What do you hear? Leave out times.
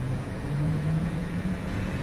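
ЭП2Д electric multiple unit pulling away and accelerating: a whine from its traction drive rises in pitch in steps while the rolling noise grows steadily louder.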